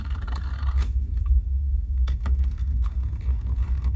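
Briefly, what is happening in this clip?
Handling noise of a plastic AiM data hub being lifted and set back on a metal mounting plate.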